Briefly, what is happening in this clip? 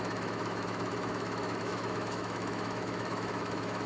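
Film projector running: a steady mechanical whir and clatter over a low hum.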